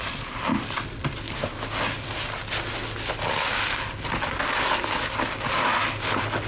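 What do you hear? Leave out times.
Long foam sponge soaked with dish-soap lather being squeezed and kneaded by hand in soapy water: wet squelching with a fine crackle of popping foam bubbles.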